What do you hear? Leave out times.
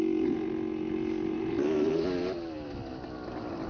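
KTM enduro dirt bike engine heard from the rider's own bike, revving up and down repeatedly with stretches held at a steady pitch as it climbs off-road.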